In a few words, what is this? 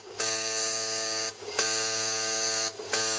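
dispenser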